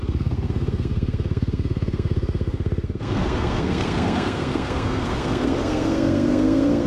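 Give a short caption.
Beta XTrainer 300's two-stroke single-cylinder engine being ridden on a trail, its pitch rising and falling as the throttle is worked on and off.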